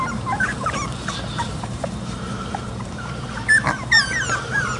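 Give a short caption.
Young boxer puppies whining and whimpering in high, falling calls.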